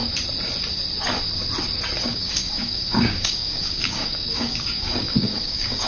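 Steady high-pitched chirring of crickets, with scattered soft crunches and clicks from eating chicken feet by hand.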